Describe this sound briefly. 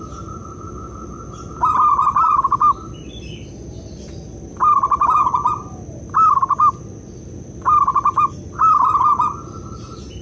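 Zebra dove (perkutut) calling.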